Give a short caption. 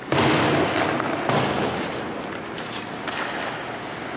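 Ice hockey practice sounds: skates scraping on the ice and several sharp knocks from sticks and pucks, each trailing off in the rink's echo.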